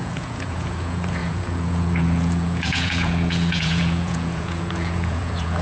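A steady low machine hum with several even tones, swelling a little in the middle. A few light taps, likely a toddler's footsteps on asphalt, come about two and a half to three and a half seconds in.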